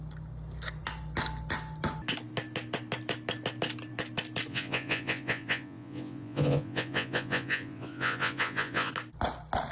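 Metal spoon stirring a pitcher of pineapple drink, clinking against the plastic sides in a quick, even run of about four or five clinks a second.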